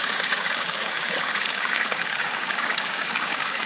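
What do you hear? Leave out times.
Small mountain waterfall trickling down a rock face into a shallow stream, a steady splashing rush of water heard close up at the water's edge.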